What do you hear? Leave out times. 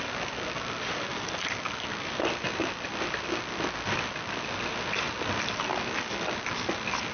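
Close-miked eating sounds of a person eating rice and side dishes by hand: chewing and mouth smacks, heard as many small irregular clicks over a steady hiss.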